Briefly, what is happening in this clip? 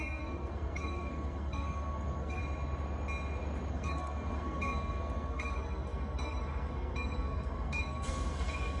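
MBTA EMD F40PH diesel locomotive approaching and passing at low speed, its engine rumble growing louder as it nears.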